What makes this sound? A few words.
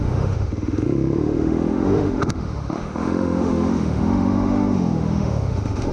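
dirt bike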